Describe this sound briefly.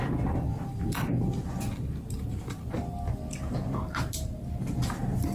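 A person biting into a firm, not fully ripe plum and chewing it.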